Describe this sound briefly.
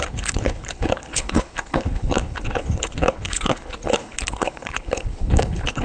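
Close-miked chewing of a whole raw abalone: a dense, irregular run of crunches and clicks as the firm flesh is worked between the teeth, slow going because the piece is eaten whole rather than sliced.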